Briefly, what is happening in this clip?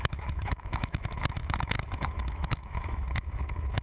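Mountain bike rattling and clattering over a rough dirt trail, heard through a handlebar-mounted camera, with heavy wind rumble on the microphone from the speed of the descent.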